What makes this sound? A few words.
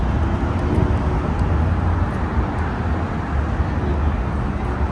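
vehicle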